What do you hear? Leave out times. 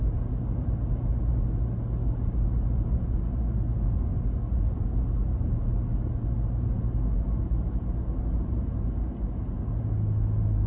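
Car driving at road speed: a steady low rumble of engine and road noise.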